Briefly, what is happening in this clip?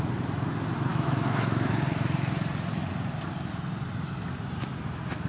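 Motor vehicles passing one after another on a nearby road, each one's engine swelling and fading away.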